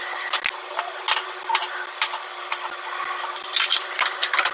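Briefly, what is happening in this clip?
Kitchen knife slicing cherry tomatoes on a wooden cutting board.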